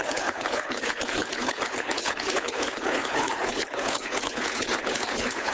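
Audience applauding: a dense, steady run of many hands clapping, with some voices among it.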